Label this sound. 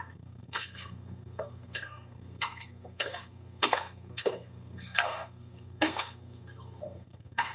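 spoon and pot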